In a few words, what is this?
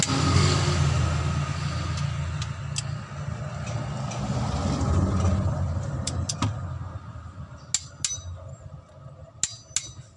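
vehicle engine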